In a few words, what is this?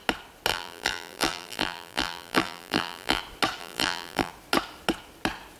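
knife chopping wood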